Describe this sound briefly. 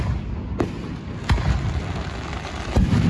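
Aerial fireworks shells bursting in a steady barrage: a dozen or more sharp bangs at irregular intervals over a continuous low rumble.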